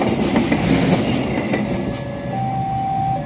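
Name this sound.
train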